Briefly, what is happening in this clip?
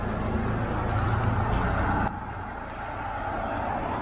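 A car's engine running at low speed as it is reversed into a parking space.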